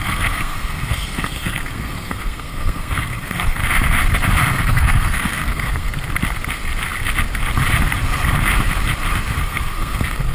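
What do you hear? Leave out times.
Skis hissing and scraping through snow while skiing downhill, mixed with wind rushing over the microphone.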